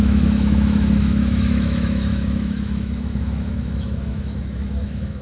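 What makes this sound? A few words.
engine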